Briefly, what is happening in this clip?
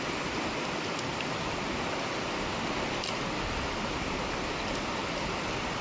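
Steady rushing of a fast-flowing river current.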